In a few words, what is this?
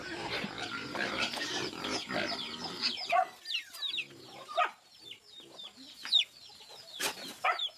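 chicken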